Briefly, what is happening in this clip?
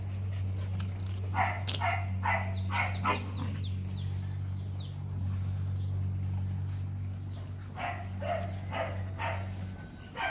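Rottweiler puppies barking and yipping in quick bursts of three to five yaps at a time, several times over.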